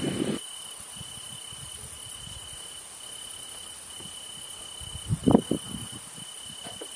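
A cricket trilling on one high steady note, broken by short gaps. Low rumbling bursts cut in briefly at the start and again about five seconds in, and these are louder than the trill.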